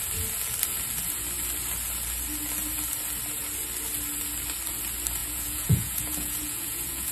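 Slices of queso fresco sizzling steadily in an oiled frying pan, with one short knock about five and a half seconds in.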